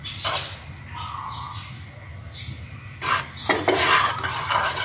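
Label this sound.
spatula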